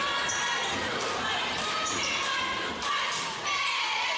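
A basketball being dribbled on a hardwood gym floor, with a crowd of spectators shouting and cheering.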